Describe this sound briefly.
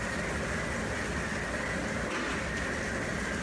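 Oasis XP in-bay automatic car wash running around a vehicle: a steady hiss of water spray and machinery with a faint high whine.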